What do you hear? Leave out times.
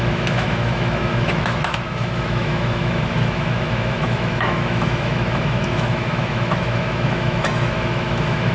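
A metal spoon and containers make scattered sharp clicks and knocks against a glass mixing bowl while dry flour is scooped and stirred. Under them runs a steady hum of an appliance with several held tones.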